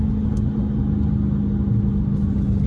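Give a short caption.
Dodge Charger SRT 392's 6.4-litre HEMI V8 heard inside the cabin.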